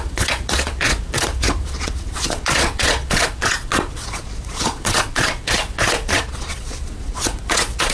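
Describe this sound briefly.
A deck of oracle cards being shuffled by hand, a rapid run of small card slaps and clicks.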